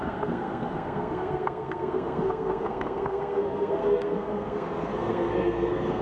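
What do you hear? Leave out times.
JR East E217-series electric train moving past along a station platform: steady running noise with a whine held at several pitches, and scattered sharp ticks.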